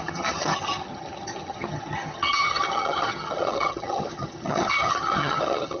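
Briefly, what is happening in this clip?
Metal ladle clinking and scraping against a round metal cooking pot as a curry is stirred over a wood fire. The clinks are scattered.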